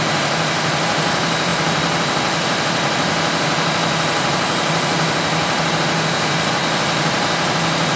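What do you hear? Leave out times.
Steady drone of machinery running in a ship's engine room, an even low hum with faint high whine-like tones, unchanging throughout.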